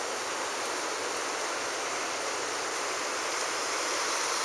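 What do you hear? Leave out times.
Small ocean waves breaking and washing up onto a sandy beach: a steady rush of surf that swells slightly a couple of times.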